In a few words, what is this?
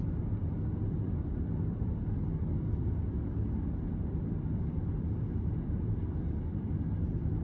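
car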